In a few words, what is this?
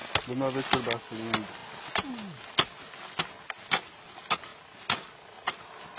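digging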